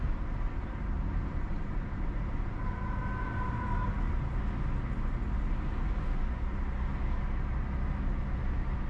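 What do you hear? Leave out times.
A car driving through city traffic: steady low engine and road rumble.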